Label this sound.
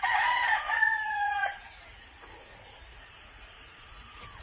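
rooster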